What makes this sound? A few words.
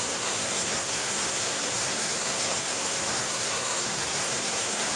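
waterfall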